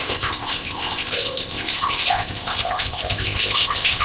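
Tap water running through a bunch of water balloons on a multi-balloon filler and spilling into a plastic bucket of water below, with irregular splashes and drips.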